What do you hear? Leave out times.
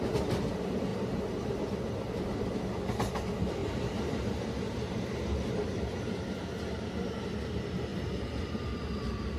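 NYC Subway R211 car with Alstom OptONIX IGBT-VVVF propulsion running between stations, heard inside the car: a steady rumble of wheels on rail with a few sharp clicks over rail joints.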